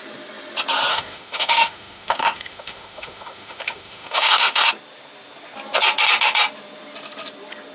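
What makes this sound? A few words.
cordless drill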